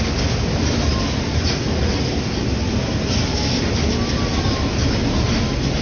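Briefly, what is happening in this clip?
Diesel locomotive TPI no. 70110 running with a steady low rumble, heard from a distance down the line.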